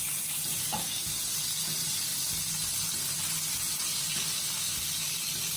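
Two ribeye steaks sizzling in hot fat in a frying pan with garlic and rosemary while being spoon-basted, a steady crackling hiss. One short metallic clink of the basting spoon against the pan about a second in.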